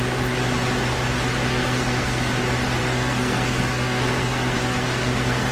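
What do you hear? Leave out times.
Steady low hum with an even hiss underneath: constant room background noise, such as a fan or ventilation running.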